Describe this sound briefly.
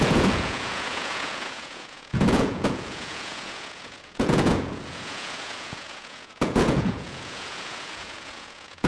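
Fireworks going off.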